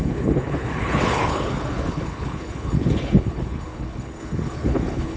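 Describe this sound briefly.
Wind buffeting the microphone while riding a bicycle, a steady low rumble.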